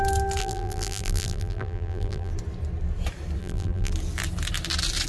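Steady low rumble of an Amtrak sleeper train, heard inside the roomette, with the rustling and light clicks of the curtains' Velcro seam being pulled apart. A short ringing tone sounds right at the start and fades within about a second.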